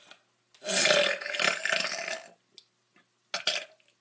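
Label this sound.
burp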